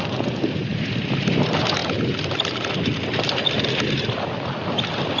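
Wind buffeting the action camera's microphone over the tyre noise of a mountain bike riding along a road, with light rattling from the bike.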